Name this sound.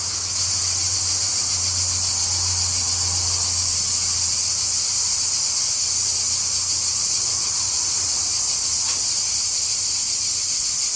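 cicadas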